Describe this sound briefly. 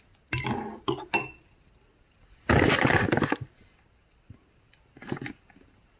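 Metal spoons clinking and scraping against a ceramic bowl and mug while oats and milk are stirred. The clinks come on and off, with a couple of short pauses.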